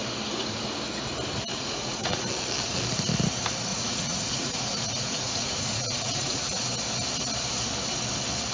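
Water running steadily from a kitchen faucet into a stainless steel sink, a makeup brush being swirled in a glass dish under the stream.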